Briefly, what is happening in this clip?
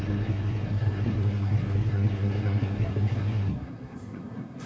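Samsung front-loading washing machine turning its drum, the motor running with a steady hum.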